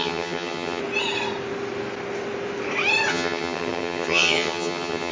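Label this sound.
cat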